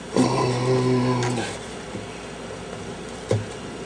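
A man's low closed-mouth "mmm" held at one pitch for about a second, then a single light click near the end.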